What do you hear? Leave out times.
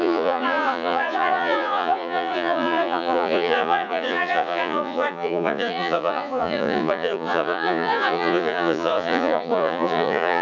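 Several people talking over one another in a heated argument, with a woman's voice among them.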